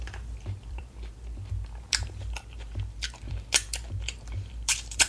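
Close-up chewing with wet lip smacks and sharp sucking clicks as sauce-coated fingers are licked, a handful of loud smacks standing out over the steady chewing.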